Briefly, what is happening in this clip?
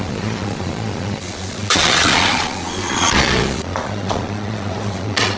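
Kitchen clatter of a metal baking tray and utensils.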